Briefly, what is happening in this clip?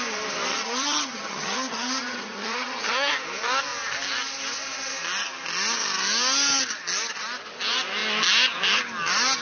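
Several racing snowmobile engines revving hard, their pitch swooping up and down over and over as the sleds accelerate and back off through the jumps, with more than one engine heard at a time.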